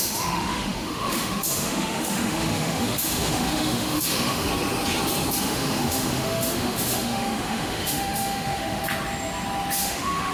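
A train passing close by, its wheels clacking sharply and irregularly over rail joints and points above a heavy rolling rumble, with faint intermittent wheel squeal.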